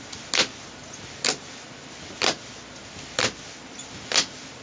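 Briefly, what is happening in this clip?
Rigid plastic trading-card holders clicking against one another as cards are flipped through one by one.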